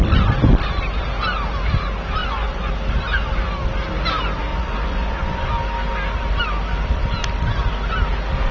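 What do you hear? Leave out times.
A flock of birds calling non-stop, many short overlapping honking calls, over a faint steady hum.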